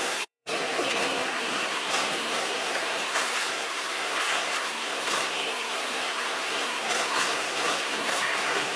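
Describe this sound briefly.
A hydraulic railroad tie inserter running steadily, with a whine over its engine. Its head clatters against ballast and wood as it pushes a new wooden crosstie in under the rail.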